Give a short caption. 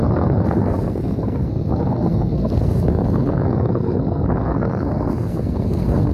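Wind buffeting the microphone aboard a boat at sea, a steady low rumble mixed with the wash of the sea.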